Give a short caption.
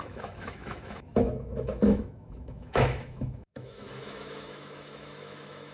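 Personal bullet-style blender: clicks and knocks as the blade lid is twisted onto the cup and the cup is seated on the base.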